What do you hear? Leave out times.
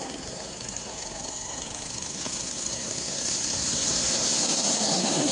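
Lima model Class 40 diesel locomotive running on a model railway, its small electric motor whirring and its wheels and those of the vans it hauls rattling along the track.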